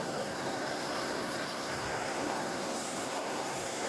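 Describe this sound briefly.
Parkside Performance PPWD 30 A1 wet-and-dry workshop vacuum running steadily, sucking up sawdust through its metal wand, with a high whine over the rush of air.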